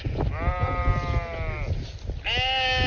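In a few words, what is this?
sheep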